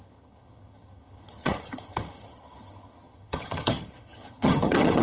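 Handling noises of sneakers and a cardboard shoebox: a few short knocks and rustles, the loudest cluster near the end as the box is moved off the suitcase.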